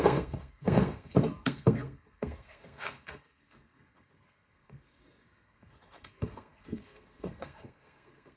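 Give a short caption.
Knocks and clatter of spray cans and boards being handled on a work table.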